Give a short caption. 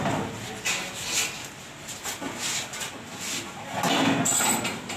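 Irregular knocks and clatter as a coil of plastic strapping is fitted onto a strapping machine's reel holder and its strap fed in.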